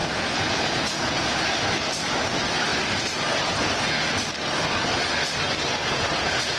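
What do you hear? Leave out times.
Corrugated-board printer with rotary die cutter running: a loud, steady mechanical clatter with frequent sharp knocks as board sheets feed through its rollers and die.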